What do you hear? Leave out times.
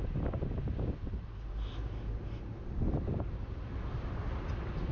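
Wind blowing across the microphone: a steady, low rumbling rush that swells and eases a little.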